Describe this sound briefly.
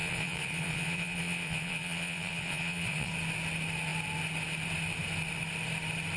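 Honda Civic 1.5's engine running hard at speed, heard from the car's roof over a steady rush of wind and road noise.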